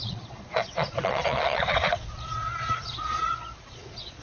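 Domestic geese honking: a short call, then a loud harsh honk lasting about a second, followed by a fainter, thin drawn-out call.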